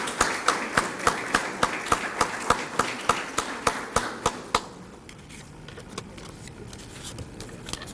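Audience applauding, with one nearby person's sharp claps standing out at about three a second. The applause stops about four and a half seconds in, leaving quiet room noise.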